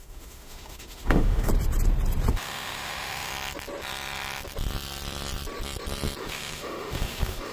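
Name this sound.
TIG welder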